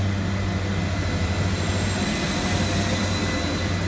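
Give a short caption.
Class 175 diesel multiple unit passing through a station.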